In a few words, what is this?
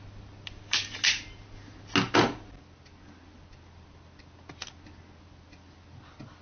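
wire stripper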